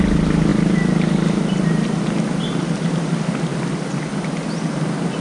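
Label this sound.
engine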